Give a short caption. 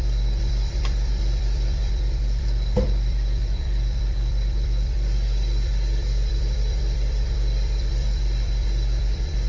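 Steady hum of a running kitchen appliance's fan and motor, with about five light knocks scattered through it.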